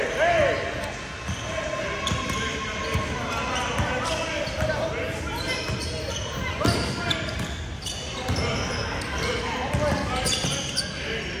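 Basketball bouncing on a hardwood gym floor during a game, with repeated short thuds, under indistinct voices of players and spectators echoing in the large gym.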